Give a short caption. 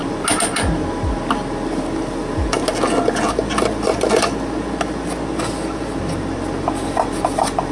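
Electric sewing machine stitching through a paper journal page in several short runs.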